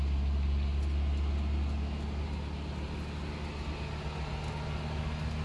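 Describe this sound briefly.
Loud, steady road and engine noise heard from inside the covered bed of a moving pickup truck: a heavy low drone under a broad rush of tyre and wind noise.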